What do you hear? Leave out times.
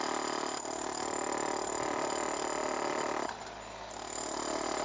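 Electric demolition hammer with a chisel bit hammering into a concrete foundation wall, chipping out the concrete.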